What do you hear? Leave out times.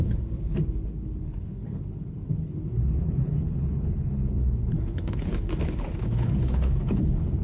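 Car engine heard from inside the cabin, running with a low rumble.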